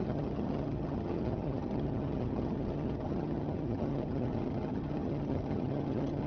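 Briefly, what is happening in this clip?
Mazda RX-8 cruising at expressway speed, heard inside the cabin: steady tyre and road noise with a constant hum from its two-rotor rotary engine.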